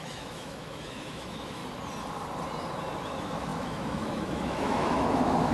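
A passing motor vehicle's engine and road noise, growing steadily louder and loudest near the end.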